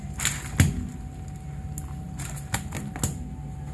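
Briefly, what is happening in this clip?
Scattered wet slaps, knocks and splashes as a kijihata (Hong Kong grouper) is handled on a work board and in a tray of iced water while it is killed and bled.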